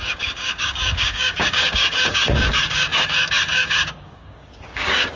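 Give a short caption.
Handling noise from a hand-held phone being carried as someone climbs down from a truck cab and walks.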